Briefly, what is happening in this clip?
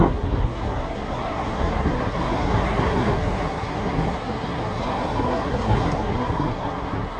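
Wind buffeting the microphone in gusts over the wash of small waves breaking on a sand beach.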